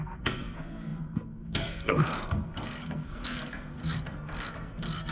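Socket ratchet clicking as a U-bolt nut is loosened: a single click just under half a second in, then a run of quick strokes, about three a second, from about one and a half seconds in until near the end.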